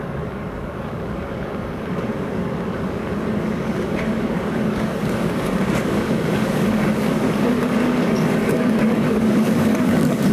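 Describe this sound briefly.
A pair of Intercity-liveried electric locomotives, class 90 90001 and class 86 86101, running light and approaching.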